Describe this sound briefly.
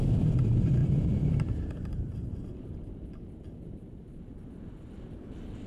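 Wind buffeting a handheld action camera's microphone in flight under a tandem paraglider.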